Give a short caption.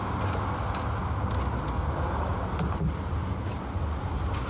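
Compact tumble dryer door latch clicking as the door is pulled open.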